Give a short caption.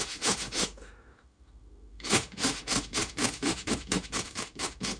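A thin inking tool scratching quick strokes across drawing paper, in three bursts of rapid scratches with short pauses between.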